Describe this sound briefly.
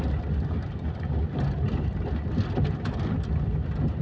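A vehicle driving over a rough dirt road, heard from inside the cabin: a steady low rumble of engine and tyres, with scattered knocks and rattles over the bumps.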